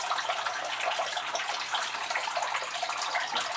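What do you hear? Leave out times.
Steady splashing of water from a turtle tank's filter outflow, running without a break.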